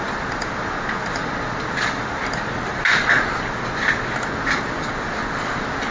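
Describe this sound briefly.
A few scattered light clicks and taps over a faint steady room hiss.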